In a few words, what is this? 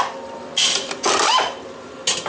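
air ratchet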